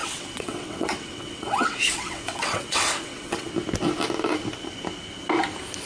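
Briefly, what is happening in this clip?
A classical guitar's nylon sixth string is pulled through and knotted at the bridge. The string rubs and squeaks against the bridge and fingers.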